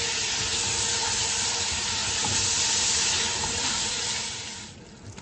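Tomatoes and whole spices sizzling in hot ghee in an aluminium pot as they are stirred with a spatula. The sizzle is steady, then dies down near the end.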